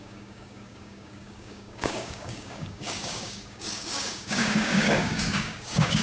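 Clothing rustling as a woman undresses, starting about two seconds in, with two soft thumps near the end as the loudest moment.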